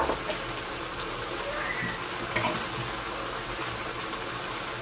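Tomato-and-pepper sauce simmering in a frying pan on a gas hob, a steady soft bubbling. A sharp knock just after the start and a couple of fainter clicks about two and a half to three seconds in.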